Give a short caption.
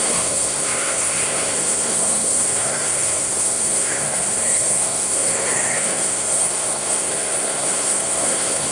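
Steady hiss and rush of steam from a live-steam gauge 1 model of the LMS Turbomotive, a steam-turbine-driven locomotive.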